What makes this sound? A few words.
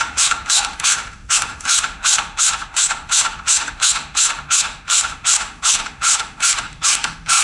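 ratchet wrench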